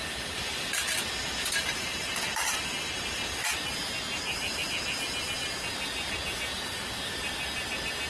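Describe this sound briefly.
Aluminium mess tins, their lids and a wire steaming rack clinking and clacking as a Daiso mini cooking set is handled and laid out.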